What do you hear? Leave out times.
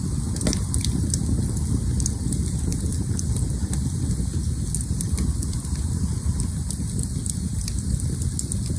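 Log campfire crackling faintly, with scattered sharp pops.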